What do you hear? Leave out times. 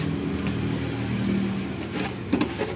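Scattered knocks and clicks of goods and cabinet parts being handled behind a shop counter.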